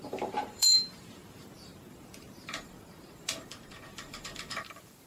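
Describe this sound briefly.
Light clicks and taps of small steel screws, a threadlocker bottle and a Torx screwdriver being handled on a workbench.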